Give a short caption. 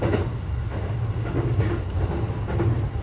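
Running noise of a JR East E233-series electric train, heard from its front cab: a steady rumble of wheels on rail, with irregular sharp clacks as the wheels pass over rail joints.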